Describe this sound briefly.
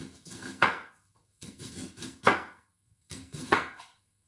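Sharp kitchen knife scraping kernels off fresh corn cobs.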